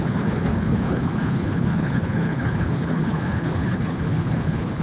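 Steady low outdoor background rumble, even throughout, with a faint thin high tone running through it.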